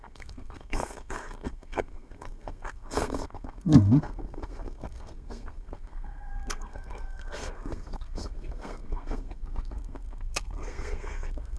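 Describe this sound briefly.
Close-miked chewing and biting of cooked pig's feet and rice, with many short wet clicks and smacks.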